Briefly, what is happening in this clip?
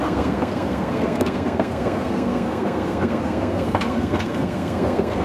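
Narrow-gauge railway carriages running along the track, heard from on board an open-sided wagon: a steady rumble and rattle of wheels on rails, with scattered clicks.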